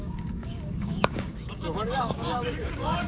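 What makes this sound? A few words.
crowd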